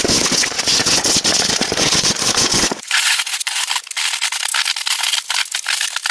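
Draw knife peeling bark off a walnut log: rapid, irregular scraping and crackling as the bark splits away. About halfway through the sound turns thinner.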